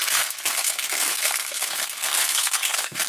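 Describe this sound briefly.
A plastic bag of LEGO pieces being opened and handled: plastic crinkling and small plastic bricks clattering.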